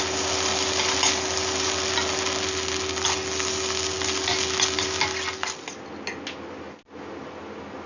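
Fried rice sizzling faintly in a metal pan as a metal spatula stirs and tosses it, with scattered clicks of the spatula against the pan. The sizzle stops about six seconds in, leaving near silence.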